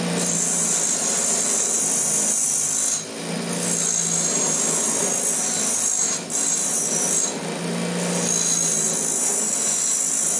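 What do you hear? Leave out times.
A 6-inch Harbor Freight bench grinder with a freshly fitted wheel grinding steel in repeated passes. Each pass is a high, hissing rasp, broken by short pauses when the work is lifted.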